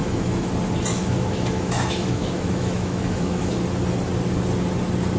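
Steady low hum of kitchen machinery, with two soft slaps a little after one second and about one and a half seconds in as naan dough is slapped and stretched between the hands.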